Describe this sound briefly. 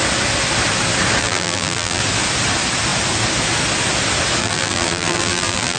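A steady, loud hiss like static.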